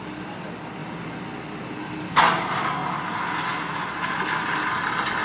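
A telehandler's diesel engine running, then a sudden loud rush of noise about two seconds in that carries on steadily.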